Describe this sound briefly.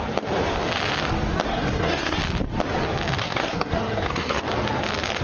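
Continuous dense crackling noise made of many sharp pops.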